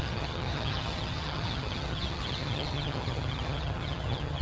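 Many short, high bird chirps repeating a few times a second over a steady background of outdoor noise and low rumble.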